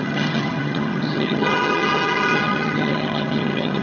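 A vehicle horn sounds once, a steady single-pitched blast of about a second starting about one and a half seconds in, over the constant noise of street traffic.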